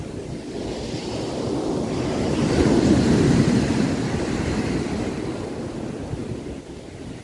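Sea surf washing on the shore, swelling to a peak about two and a half seconds in and then fading, with wind rumbling on the microphone.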